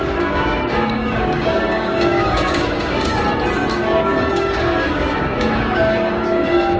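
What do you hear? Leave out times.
A ring of eight church bells, cast in 1878 by John Warner and Sons, being change rung by hand, heard from the ringing chamber below: a steady, even succession of strikes.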